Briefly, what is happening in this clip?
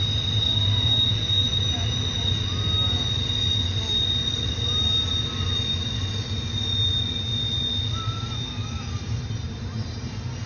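Freight train passing on a tight curve, its wheels squealing steadily against the rail over the low rumble of the rolling cars.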